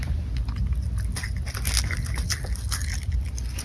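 A cat chewing seasoned nori (dried seaweed): a faint run of small, crisp crunching clicks.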